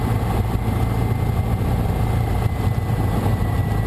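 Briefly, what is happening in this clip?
Cessna 150's Continental O-200 four-cylinder engine and propeller running steadily at full throttle, mixture leaned for maximum RPM, on a takeoff roll in thin air at about 9,200 ft density altitude.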